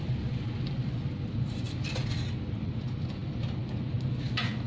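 Metal tongs clinking and scraping against a charcoal grill tray and the grilled eggplants as they are turned. There is a short cluster of clinks about two seconds in and a sharper one near the end, over a steady low background rumble.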